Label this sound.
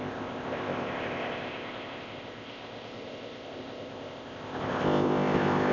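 ocean waves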